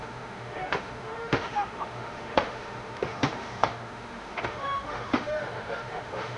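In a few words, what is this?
roof chopping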